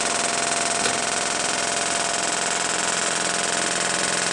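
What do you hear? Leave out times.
Edgebanding machine running steadily without its dust extractor while a melamine-faced panel is fed through, gluing on an ABS edge, trimming it flush and cutting the ends.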